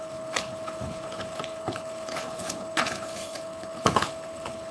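Room tone: a steady faint electrical hum, with a few soft clicks and rustles, the loudest about four seconds in.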